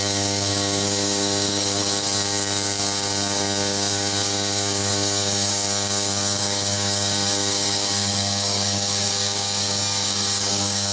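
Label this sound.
ultrasonic cleaner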